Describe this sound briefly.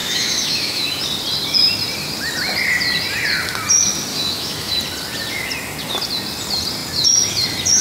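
Songbirds singing in woodland, a faint, dense, overlapping chorus of short chirps and trills, with a few louder notes standing out here and there.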